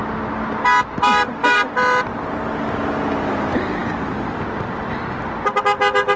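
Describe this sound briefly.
Car horns honking from passing vehicles.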